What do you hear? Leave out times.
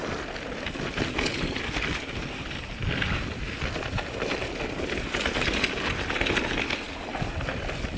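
Mountain bike riding down a dirt trail heard from an action camera: wind rushing over the microphone with a steady rumble of tyres on dirt, and frequent clicks and knocks of the bike rattling over bumps.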